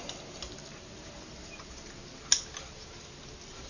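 Plastic parts of a Generation Toy GT-2 Tyrant transforming robot figure lightly clicking and rattling as its arm gauntlet is worked out and down, with one sharp click about two and a half seconds in.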